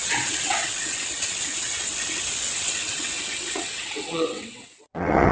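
Spiced masala frying in oil in a steel kadai: a steady sizzling hiss with a few faint ticks, fading away and cutting off about four and a half seconds in.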